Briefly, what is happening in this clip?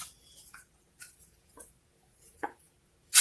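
Small plastic putty knife scraping and slapping drywall joint compound: a run of short, separate strokes as mud is scooped from the bucket and spread onto a paper-faced drywall patch.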